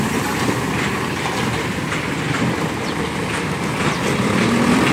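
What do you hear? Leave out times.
Diesel engine of a JCB backhoe loader running steadily as it carries a loaded front bucket.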